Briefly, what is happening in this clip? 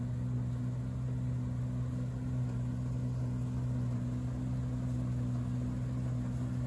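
New Holland TX68 Plus combine harvester working alongside a grain tractor while the combine unloads into the trailer.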